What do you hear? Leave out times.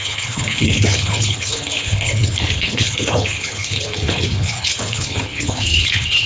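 Rice-flour-coated chicken lollipops shallow-frying in a little hot oil in a steel kadai: a steady sizzle with scattered small crackles and pops.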